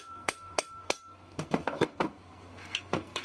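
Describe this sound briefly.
Rubber mallet tapping a Husqvarna 365 Special chainsaw's crankcase to set the crankshaft and seat its bearings, because the crank feels a little tight.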